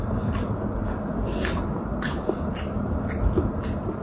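Close-miked chewing of a dumpling, with soft wet mouth smacks about every half second.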